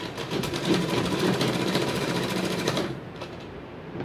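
Sewing machine running fast, stitching a seam through fabric in a rapid, steady clatter, then stopping about three seconds in.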